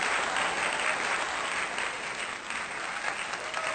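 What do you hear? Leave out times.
Tofu cubes frying in hot oil in a pan.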